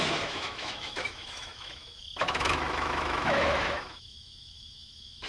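Small engine running, its sound cutting in and out abruptly.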